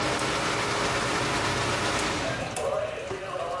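Recirculation pump and water rushing through the piping, a steady noise that dies away about two and a half seconds in as the pump is switched off.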